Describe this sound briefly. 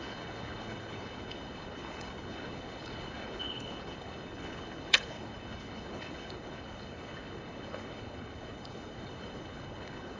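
Steady hiss of moving water and light rain. A single sharp click.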